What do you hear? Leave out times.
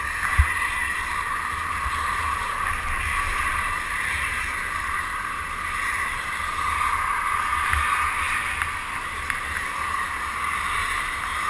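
Chairlift ride with steady wind-like rushing over a low rumble, broken by an occasional sharp click or knock.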